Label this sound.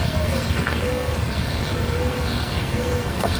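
cordless drill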